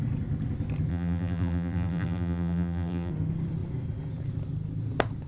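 A steady low engine-like drone, with faint clicks of tableware and one sharp click about five seconds in.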